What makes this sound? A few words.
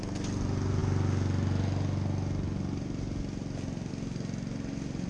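small engine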